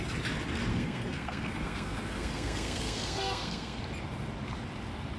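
MSRTC bus diesel engine running, a steady low rumble that slowly fades.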